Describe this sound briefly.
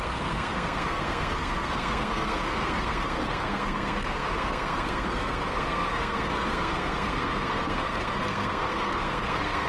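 Steady road noise inside a car cruising at highway speed on a concrete freeway: tyre and wind noise over a low engine hum.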